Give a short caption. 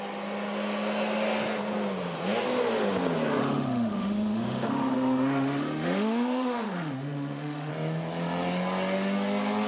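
Hill-climb race cars driven hard up the course, each engine note dipping and climbing several times as it changes gear and passes. There are two separate passes, with the sound cutting off abruptly between them.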